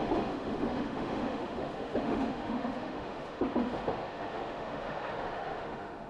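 Electric train running through the station, its wheels clattering over rail joints with a few sharp clacks, the sound dying away near the end as it moves off.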